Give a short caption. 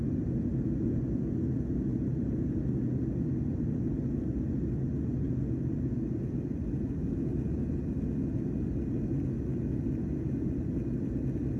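Jet airliner cabin noise in cruise flight: the steady low rumble of the engines and airflow heard from a window seat.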